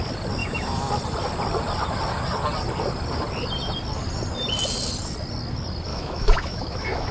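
Insects chirping in a steady, pulsing high-pitched rhythm over an outdoor hush, with a few short high calls, a brief hiss about four and a half seconds in and a soft thump shortly after.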